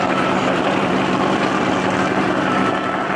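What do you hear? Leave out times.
The nine-cylinder radial engines and propellers of a formation of Yak-52 and Nanchang CJ-6 trainers droning steadily as they fly past.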